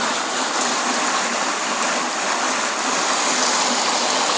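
Heavy rain falling in a steady hiss, loud enough to cover the Geiger counter's clicks.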